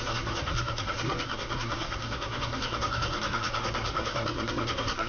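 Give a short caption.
A dog panting rapidly and evenly two days after abdominal surgery.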